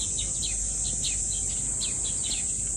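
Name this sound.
insects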